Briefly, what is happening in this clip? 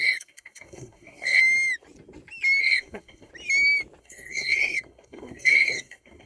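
Short-toed snake eagle calling.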